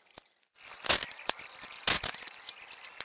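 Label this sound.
hand tools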